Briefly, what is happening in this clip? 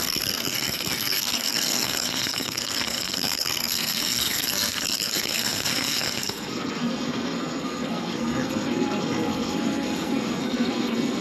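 Robot arm's MIG welding torch laying a vertical seam on steel box section, the arc giving a steady crackling sizzle with spatter.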